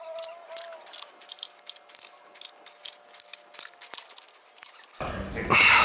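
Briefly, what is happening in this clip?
Hand wrench turning the torque-to-yield bolts of the front reinforcement plate: faint, scattered clicks.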